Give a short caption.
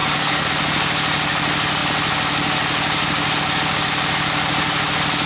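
Band sawmill running steadily as its blade saws through a trembesi (rain tree) log.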